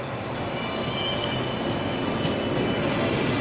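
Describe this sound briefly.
Electric multiple unit train pulling into a station platform, its running noise growing louder as it draws alongside.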